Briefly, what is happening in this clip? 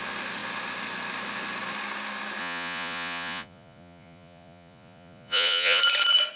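Kitchen clatter: dishes and utensils clinking and knocking.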